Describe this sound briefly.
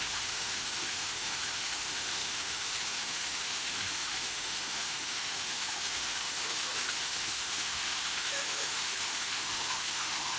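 Small waterfall pouring down a rock face and splashing onto stone and a person standing under it: a steady rush of falling water.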